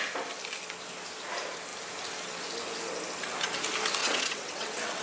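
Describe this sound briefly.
Long knife working through a large tuna on a wooden table: scraping cuts along the fish, with a few sharp knocks and clicks of the blade scattered through, over a steady hiss of background noise.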